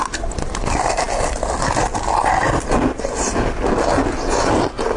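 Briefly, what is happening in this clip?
Close-miked biting and chewing of compacted shaved ice coated in passion fruit pulp: a dense, continuous run of crisp crunches and crackles.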